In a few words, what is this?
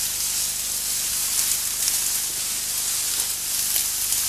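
grass rustling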